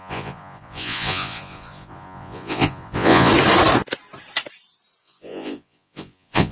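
Handling noises and knocks, the loudest a scraping, tearing stretch of about a second around three and a half seconds in as a serrated hatchet-shaped box cutter slices through the taped seam of a cardboard box. A single sharp knock follows about three seconds later.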